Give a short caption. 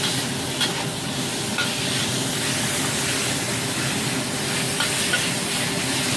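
Diced pork belly sizzling in hot oil in a wok, stirred and tossed with a metal spatula that clicks and scrapes against the pan now and then.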